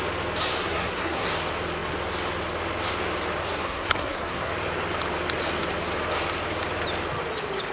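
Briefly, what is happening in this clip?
A boat's motor running steadily.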